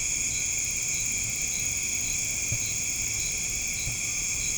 In the jungle outside Quibdo, Colombia - jungel1
Recording from jungle outside Quibdo, Colombia